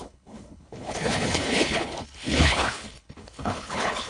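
Scraping and rustling of a plastic tray being pulled out over the floor of a cat feeding box and lifted away, loudest about two and a half seconds in with a low bump.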